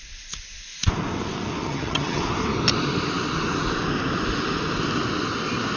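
Small backpacking gas canister stove: a few light clicks, then a sharper click as the burner lights about a second in, followed by the burner's steady rushing hiss.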